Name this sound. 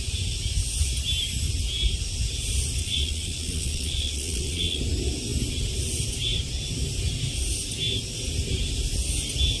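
cicada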